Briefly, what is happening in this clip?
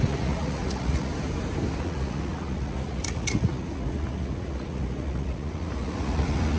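City street traffic.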